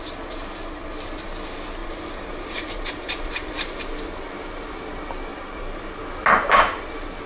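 Gloved fingers stirring and rubbing a dry ground-spice blend in a ceramic bowl, a faint gritty scratching. Near the end there are two sharp knocks, the bowl set down on the countertop.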